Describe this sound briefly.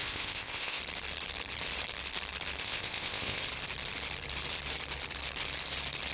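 Brothers Dustup 200 g fountain firework spraying sparks with a steady rushing noise.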